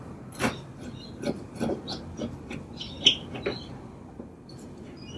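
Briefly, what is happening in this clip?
A long, thin metal tool scraping and picking inside a joint of a wooden chair arm: irregular small scratches and ticks.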